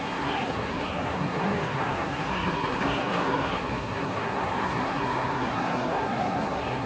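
Steady street noise of road traffic, with some wind on the microphone.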